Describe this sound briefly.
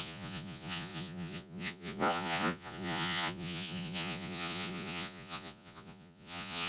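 Hands handling a cardboard smartphone box and its packaging: the inner tray sliding out, and plastic wrapping around the accessories crinkling and rustling. The sound comes in bursts with brief pauses.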